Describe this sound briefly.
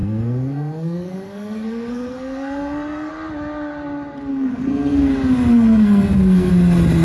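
Suzuki GSX-S1000S Katana's inline-four engine running through a Yoshimura aftermarket exhaust, revving up and down as the motorcycle is ridden. The pitch swings up and down several times.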